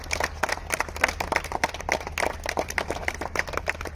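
A small group of people clapping, many quick, irregular, overlapping hand claps.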